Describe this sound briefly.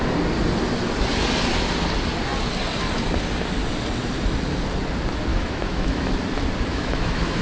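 Steady tropical rain, recorded binaurally, falling with a dense hiss.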